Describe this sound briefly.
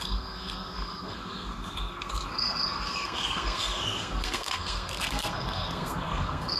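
Sharp plastic clicks and rattles as AA batteries are fitted into a toy remote control's battery compartment and its cover is snapped shut. Crickets chirp steadily in the background.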